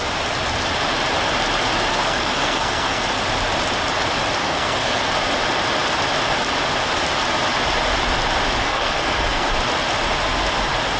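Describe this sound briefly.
Heavy rain falling steadily.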